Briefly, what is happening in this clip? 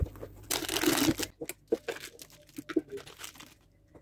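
A piping bag crinkling and rustling as stiff meringue is scooped into it, with scattered light clicks.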